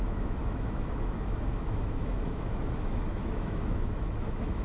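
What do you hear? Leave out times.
Steady road noise heard from inside a moving car's cabin: tyres on the highway and the engine running at cruising speed.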